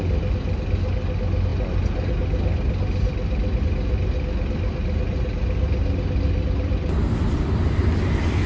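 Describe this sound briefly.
Steady low rumble of city traffic.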